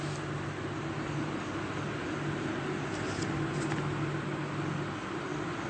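A steady low mechanical hum with a pitched drone that fades in and out, and a brief faint rustle about three seconds in.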